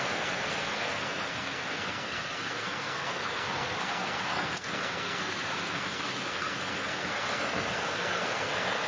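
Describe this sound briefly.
Many Plarail battery-powered toy trains running at once on plastic spiral track: a dense, steady whirring and rattling of small motors and wheels.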